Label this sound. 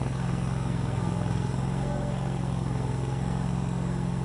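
skid steer engine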